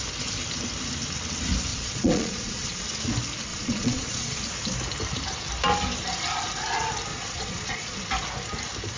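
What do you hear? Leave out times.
Food frying in a pan with a steady sizzle, and a cooking utensil knocking and scraping against the pan now and then, with one sharp knock late on.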